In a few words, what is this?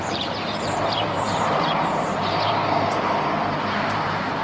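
birds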